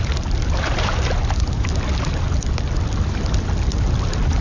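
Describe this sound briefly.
Fire crackling, with scattered sharp pops, over steadily trickling and pouring water and a low rumble underneath.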